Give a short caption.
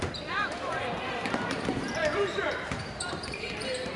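A basketball being dribbled and bouncing on a hardwood gym floor during live play, with many voices of players and spectators echoing through the gym.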